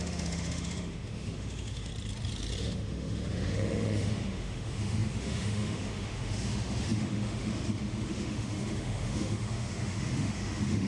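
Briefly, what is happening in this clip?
Engines of classic American cars and muscle cars running at low speed as they drive past one after another, with a steady low rumble.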